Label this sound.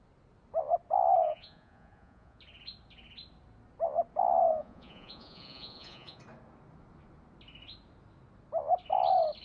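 dove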